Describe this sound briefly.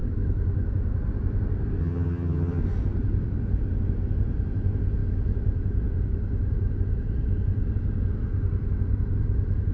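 Motorcycle riding on the road.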